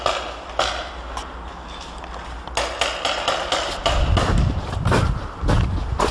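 Paintball markers firing: sharp pops at irregular intervals, with a quick string of shots about two and a half seconds in. Low handling and movement noise joins in the second half as the camera moves.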